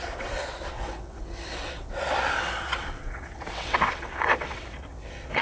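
A person's breathing, heard as soft hissing breaths, with a few sharp clicks from cartridges and plastic ammunition boxes being handled; the loudest click comes near the end.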